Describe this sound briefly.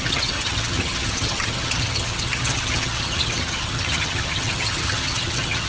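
Steady rain falling, with many single drops ticking sharply, over a steady low rumble.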